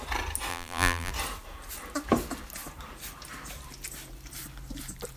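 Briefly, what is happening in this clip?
A litter of young puppies snuffling and shifting against each other in a sleeping pile.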